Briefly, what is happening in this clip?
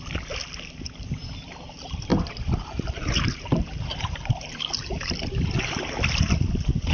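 Wind rumbling on the microphone during kayak paddling, with repeated knocks and splashes from the paddles and the boat.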